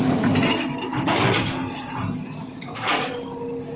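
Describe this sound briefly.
Volvo crawler excavator's diesel engine running with a steady drone.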